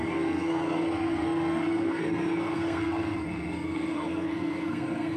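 Heavy diesel engines of a Komatsu D85E-SS crawler bulldozer stuck in mud and a Hyundai excavator running, a steady drone that holds one pitch throughout.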